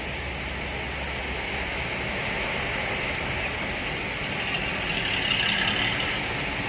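Loud exhaust of a PO Haryanto intercity coach running just ahead, a steady rumble heard from inside a vehicle following close behind. A higher hiss swells briefly about five seconds in.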